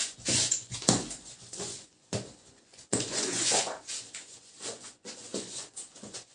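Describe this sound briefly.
Plastic packing straps being cut and pulled loose around a woven plastic sack, giving irregular clicks and snaps with crinkly rustling of the sack.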